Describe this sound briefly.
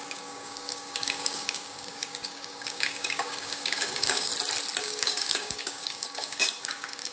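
Mustard seeds and dried red chillies frying in hot oil in a stainless steel pot for a tempering, a steady sizzle with a dense crackle of small pops, and a steel ladle stirring in the pot.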